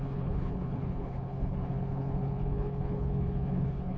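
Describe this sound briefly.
Motorcycle engine running at a steady cruising speed, heard from the rider's own bike, its pitch holding level throughout. Wind rumbles on the microphone underneath.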